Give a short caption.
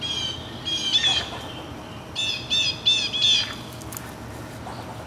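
Squirrel chattering a scolding alarm call.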